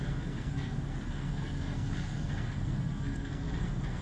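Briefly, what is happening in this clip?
Concrete mixer truck's diesel engine idling steadily, with scattered knocks and clanks as the metal washout bucket is handled and hung back on the truck.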